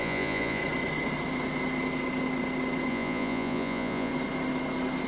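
Mining dump truck's diesel engine idling steadily at close range, with a thin steady high whine over the low running.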